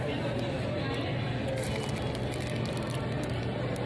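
Restaurant background sound: indistinct chatter of other diners over a steady low hum, with a few light clicks or rustles about halfway through.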